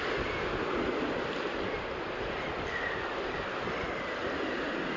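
Ocean surf breaking over shoreline rocks, mixed with wind buffeting the microphone: a steady rushing noise with a low rumble.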